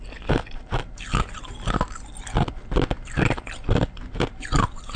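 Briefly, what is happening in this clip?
Thin shells of clear ice crunched and chewed between the teeth, close to a clip-on microphone: a rapid, irregular run of sharp cracks and crunches.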